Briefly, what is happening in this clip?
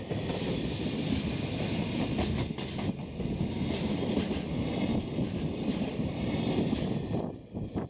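Electric freight train passing through a station: the locomotive's running hum grows as it approaches.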